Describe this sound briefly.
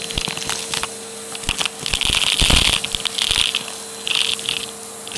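Vacuum cleaner's hose nozzle sucking pistachio shells, beads and bits of plastic straw off carpet. A steady motor hum runs under it, with repeated bursts of crunching and rattling clicks as debris is pulled up the hose.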